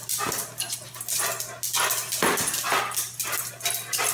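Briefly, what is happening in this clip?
A dog giving short barks and whines.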